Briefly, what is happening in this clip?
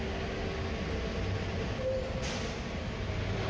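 Slow stop-and-go road traffic heard from inside a car: a steady low rumble of engines and tyres.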